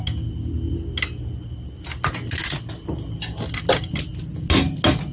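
Light metal clicks and clinks from handling parts and tools at an ATV's clutch basket, ending in two sharp knocks about a second apart.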